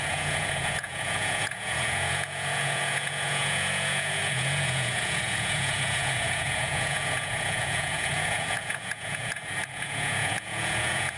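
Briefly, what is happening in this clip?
Street stock race car's engine at racing speed, heard from inside the car.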